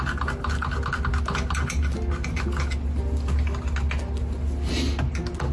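Quick, irregular small clicks and taps of hand tools and small parts being handled while the recoil starter goes back onto a Skilsaw 1616 chainsaw.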